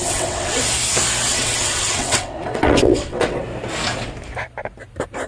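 Airbrush spraying paint with a steady hiss of air that cuts off about two seconds in. Then comes a loud thump, followed by scattered clicks and knocks of the airbrush and tools being handled.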